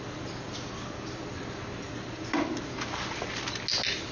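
A few sharp clicks over a steady low hum: one louder knock about halfway through and a quick double click near the end.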